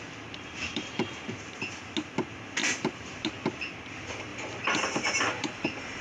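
Light, irregular clicks of a finger pressing the keypad buttons on a BMS DIGI IFT-Pro+ interferential therapy unit, with a quick flurry of presses about five seconds in.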